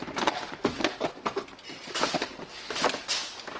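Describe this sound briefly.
Hand ratchet wrench clicking in quick runs with short pauses between them, as bolts are turned out.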